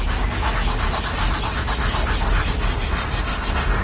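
Pastel being rubbed back and forth on drawing paper on an easel to colour in a drawing, in rapid scratchy strokes, several a second.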